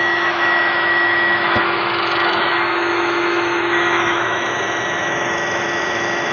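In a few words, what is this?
milling machine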